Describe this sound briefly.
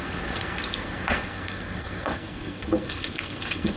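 Kitchen utensils knocking and clinking against cookware, a pot and a glass mixing bowl.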